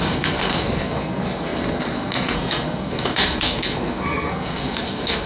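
Disposable gloves being pulled onto the hands, making a series of short sharp crackles and snaps as the thin glove material is stretched and worked over the fingers.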